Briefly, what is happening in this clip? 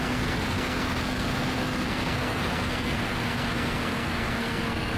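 Electric motor and propeller of a Max-Thrust Lightning 1500 RC glider running under power, heard from a camera on the airframe: a steady buzzing hum over a rush of airflow noise.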